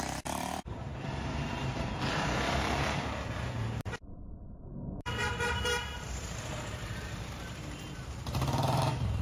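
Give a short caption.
Royal Enfield Bullet 350's single-cylinder engine running through an aftermarket C-bend exhaust pipe, a steady loud thump that rises in pitch as the bike is revved and ridden off. Vehicle horns sound briefly over it.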